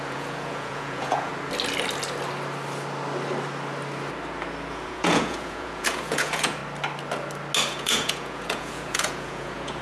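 Kitchen sink work: water splashing briefly, a heavy knock, then a run of short clinks and knocks of dishes or utensils, over a steady low hum.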